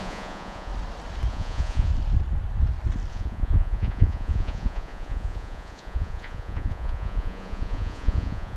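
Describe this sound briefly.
Pickup truck engine running and revving at low speed.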